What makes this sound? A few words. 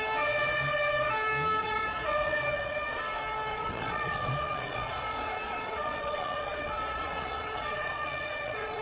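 siren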